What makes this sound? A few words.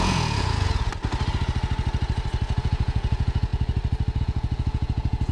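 motorcycle engine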